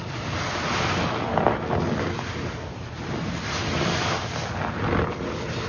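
A yellow foam bath sponge loaded with soapy pine-cleaner suds, squeezed and kneaded by gloved hands: wet squelching and crackling foam that swells with each squeeze.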